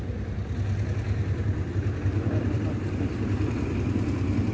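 An engine running with a steady low hum, slowly growing louder.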